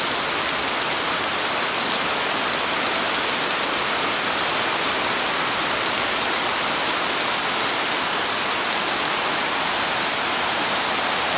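Heavy tropical rain falling steadily on garden foliage and soil, a dense, even hiss with no let-up.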